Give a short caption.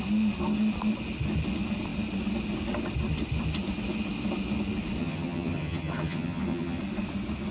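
Steady low electrical hum with a faint, even high whine like a small fan running, under irregular low rumbling and a few faint clicks.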